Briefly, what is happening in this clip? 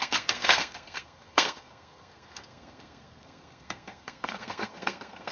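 Steel plates of a large Winnerwell flat-pack fire pit clanking and scraping against each other as they are pulled from the carry bag and slotted together.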